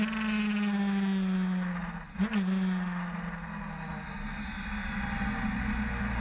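Sportbike engine at speed on track, its pitch falling steadily as the revs drop, with a brief cut and a quick rev blip about two seconds in, then running at lower, steady revs through the corner. Wind rushes over the microphone throughout.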